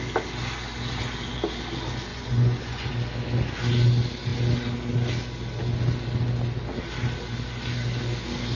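Chicken and tomato sizzling in a nonstick frying pan as a spatula stirs and scrapes through it, with occasional clicks of the spatula against the pan. A steady low hum runs underneath.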